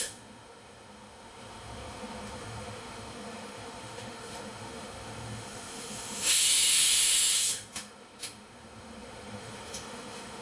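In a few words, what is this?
pressure cooker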